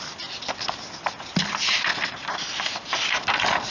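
Paper instruction sheets and a cardboard box being handled and unfolded: scattered rustles, light taps and clicks, busiest about two and three seconds in.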